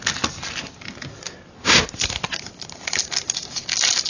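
Foil trading-card pack wrapper crinkling as it is handled and torn open, with one sharp rip about halfway through and denser crinkling near the end.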